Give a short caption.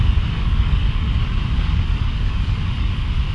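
Steady road and wind noise from a car driving on a wet road: low rumble on the microphone under a hiss of tyres on wet pavement.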